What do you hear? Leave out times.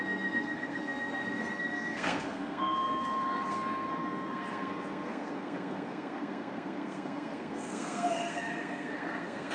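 Docklands Light Railway B2007 Stock train running through a tunnel, heard inside the car: a steady rumble of wheels on rail.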